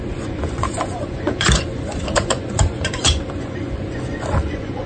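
Hard clear plastic card cases clicking and knocking as they are handled and set down on a desk mat: about six separate sharp taps, the loudest a little under two seconds in.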